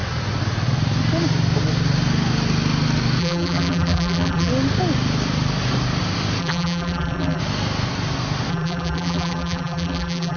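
A steady low motor hum, stronger through the first half, with faint voice-like sounds that briefly rise and fall in pitch over it.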